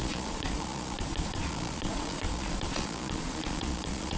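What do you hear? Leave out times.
Light, irregular clicks of a stylus tip tapping and striking a tablet's glass screen during handwriting, about twenty in quick, uneven succession.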